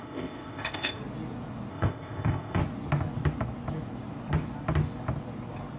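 Metal fork clinking and tapping against a ceramic plate while cutting through food, with a short ringing clink about a second in and then a run of about a dozen sharp taps.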